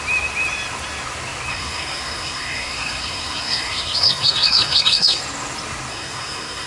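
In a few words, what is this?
songbird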